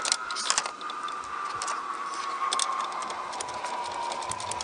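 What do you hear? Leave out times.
Impact wrench hammering a rusted shock-absorber fastener loose, with rapid mechanical chatter and sharp metal clicks and knocks.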